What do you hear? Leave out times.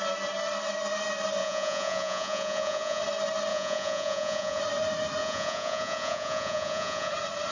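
Small quadcopter drone's electric motors and propellers whirring in flight, a steady high-pitched whine that wavers slightly in pitch.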